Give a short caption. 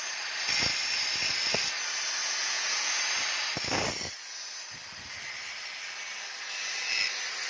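Electric angle grinder with a sanding disc grinding a steel knife blade: a high grinding hiss broken by many short, scraping passes as the disc is worked along the bevel.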